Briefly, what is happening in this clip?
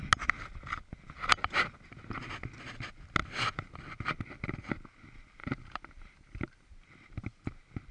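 Scuffs and scrapes of gloved hands and boots on granite while scrambling up a rock slab, with clothing rustle and a low wind rumble. The scuffing comes in irregular clusters, with a couple of short lulls.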